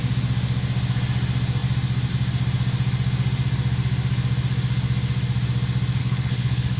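A vehicle engine idling steadily: a low, even hum with a fast regular pulse.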